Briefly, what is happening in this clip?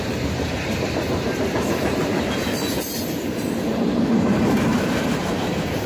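Freight train cars rolling past close by: a steady rumble of steel wheels on the rails, with sharp clicks as the wheels cross rail joints. The loudness swells and eases as the cars go by.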